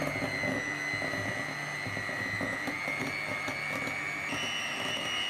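Electric hand mixer running, its beaters churning thick chocolate cake batter in a glass bowl. The motor gives a steady whine that steps up in pitch near the end as the speed is raised.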